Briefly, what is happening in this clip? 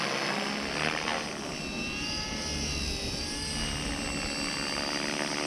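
Align T-Rex 550E DFC electric RC helicopter in flight, its main rotor with 550 mm blades and its motor whirring continuously. The pitch keeps rising and falling as it manoeuvres and passes back and forth.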